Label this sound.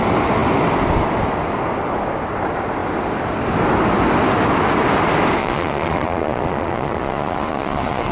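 sea waves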